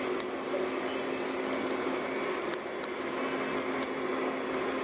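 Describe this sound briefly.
Lionel O-scale three-rail model freight cars rolling past on the track: a steady rumble of wheels on rail with occasional sharp clicks, over a steady low hum.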